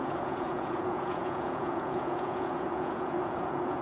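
Steady cabin noise inside a Boeing 737-800 in flight: its CFM56-7B turbofan engines and the airflow make an even rushing sound with a steady droning hum underneath.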